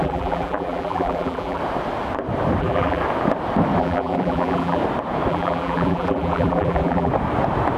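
Distant fireworks going off across the city: scattered short bangs and pops about once a second over a steady rush of wind on the microphone.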